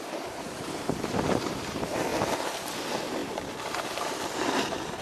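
Snowboard sliding over snow with wind rushing across the camera microphone: an even hiss without any tone that swells a little about a second in.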